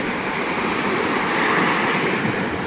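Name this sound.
ocean waves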